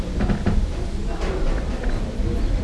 dry landscape garden, Daisen-in, Kyoto - walking the wooden floor
Kyoto, Kyoto Prefecture, Japan, 3 November 2014